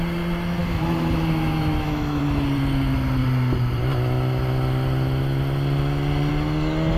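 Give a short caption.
BMW S1000RR inline-four engine running at highway speed, about 70 mph, heard through a Sena 30K helmet intercom microphone with wind noise underneath. The engine note sags and climbs slowly in pitch a few times as the throttle changes.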